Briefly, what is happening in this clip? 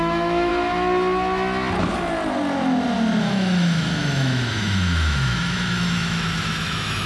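Infiniti G35 sedan's 3.5-litre VQ35HR V6, running through a full aftermarket catback exhaust on a chassis dyno.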